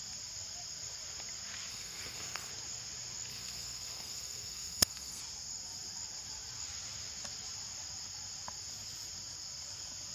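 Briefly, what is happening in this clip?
Steady, high-pitched chorus of forest insects.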